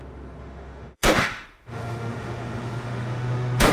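Two loud gunshots about two and a half seconds apart: the first about a second in, with a short fading tail, and a sharper one near the end, over a steady low hum.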